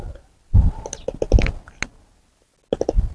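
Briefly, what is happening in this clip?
Cold Steel Survival Edge knife blade pressed by hand into a wooden stick, the wood crackling and clicking in three short spells.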